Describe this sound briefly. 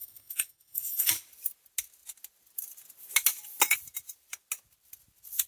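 A scattering of sharp light clicks and ticks from tent gear being handled.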